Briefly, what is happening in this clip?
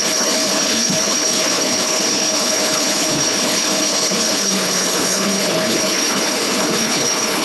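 Vacuum cleaner running steadily, a constant rush of air with a steady whine in it, its nozzle being drawn over a cat's fur.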